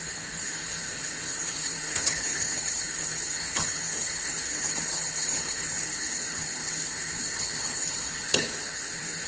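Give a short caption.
Sugar syrup boiling steadily in a steel pot, a continuous bubbling hiss. Several sharp clinks of a steel spoon against the pot and a glass bowl as the soft paneer balls are lifted out.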